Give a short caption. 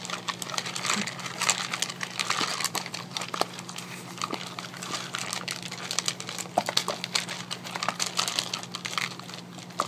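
Dog eating dry kibble from a plastic slow-feeder bowl while a hand moves through the food.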